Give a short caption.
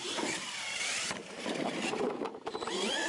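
Radio-controlled monster truck motors whining, rising and falling in pitch with the throttle as the trucks drive on a concrete floor.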